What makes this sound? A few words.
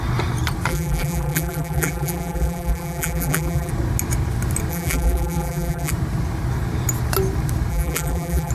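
fly tying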